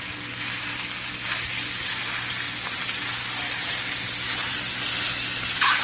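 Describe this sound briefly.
Cut red-cap boletus mushrooms and onion sizzling as they fry in a stainless steel frying pan, stirred with a wooden spatula.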